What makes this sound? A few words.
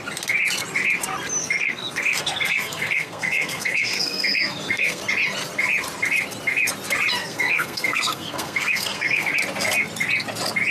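bird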